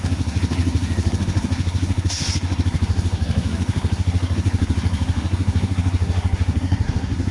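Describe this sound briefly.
Yamaha Jupiter Z1's single-cylinder four-stroke engine idling steadily while hot, with a ticking from the front of the engine that the mechanic traces to exhaust valve clearance gone out of adjustment.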